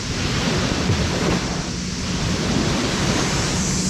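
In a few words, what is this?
lake waves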